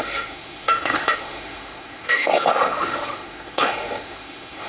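A metal spatula stirring sprouted moth beans in a metal pot. It knocks against the pot's sides about six times, each knock ringing briefly, with scraping between.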